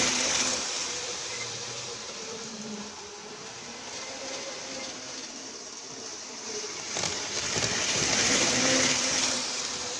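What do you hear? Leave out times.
Model train running round the layout: an electric motor whine that wavers slightly in pitch.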